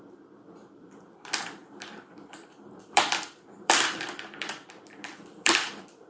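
Sharp, irregular knocks on a plastic high-chair tray, about six of them, as a baby bangs and pats at food on it.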